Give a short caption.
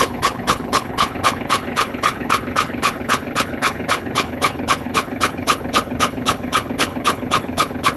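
Six-cylinder diesel engine of a FAW truck running with one injector removed.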